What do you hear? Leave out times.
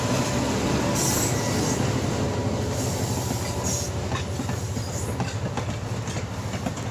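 Excursion train with an EMD SW9 diesel switcher approaching and passing. The engine's low hum builds steadily.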